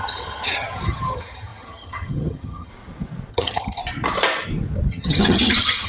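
Wire whisk scraping and clicking rapidly against a stainless-steel mixing bowl as meringue is stirred. It starts with scattered knocks about three and a half seconds in and becomes a dense, steady scraping near the end.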